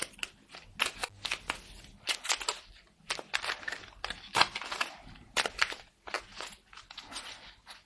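A deck of oracle cards being shuffled by hand: a faint run of quick, irregular card clicks and rustles.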